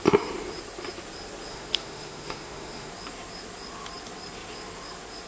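Hook pick and tension wrench working the pin stack of a Brinks marine padlock with security pins: a few faint clicks, the sharpest about one and a half seconds in. Under them runs a steady high pulsing tone, about four pulses a second.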